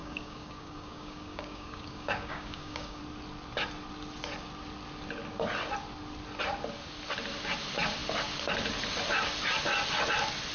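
A spatula scraping and tapping minced garlic around a nonstick pan in a thin layer of oil, in short irregular strokes. From about six and a half seconds in, a faint sizzle builds with light crackling as the garlic starts to fry over low heat.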